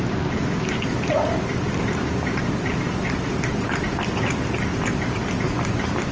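A black domestic shorthair cat chewing raw chicken and licking at its food bowl: faint, irregular small wet clicks over a low steady hum.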